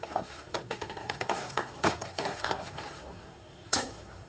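Slotted metal spoon stirring a thin onion-tamarind gravy in a stainless steel pot. The spoon scrapes and clinks against the pot, with sharper knocks about one and a half seconds in and twice near the end.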